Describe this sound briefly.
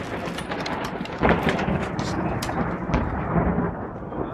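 A very close lightning strike.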